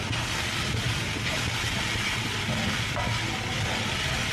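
Beetroot thoran stir-frying in a kadai on high flame: a steady sizzle with the scrape and light clicks of a spatula stirring it. This is the final sauté after the ground coconut, cumin and red chilli paste goes in.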